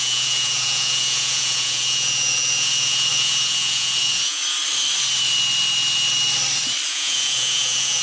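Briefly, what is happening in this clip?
Cordless drill spinning a buffing mop against the aluminium body of a Kirby vacuum cleaner, polishing it with metal polish.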